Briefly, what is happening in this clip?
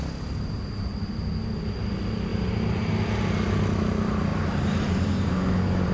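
Road traffic: cars and motorcycles passing on a road, engines running with several pass-bys.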